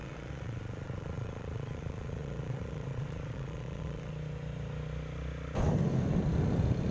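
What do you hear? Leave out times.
Road traffic: loaded light trucks, cars and motorcycles passing with their engines running steadily.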